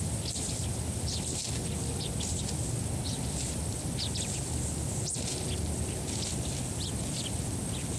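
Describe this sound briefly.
Wind buffeting the microphone in a steady low rumble, with many short, sharp high ticks or chirps scattered through it.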